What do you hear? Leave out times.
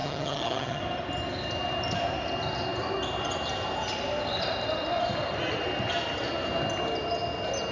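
Game sounds of a basketball being dribbled on a hardwood gym floor, with many short knocks of the ball and feet, under indistinct shouting and chatter from players and spectators, echoing in a large gym.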